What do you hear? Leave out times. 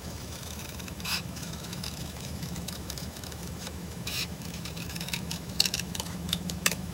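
Scissors snipping through paper, faint and irregular, with pauses between the cuts.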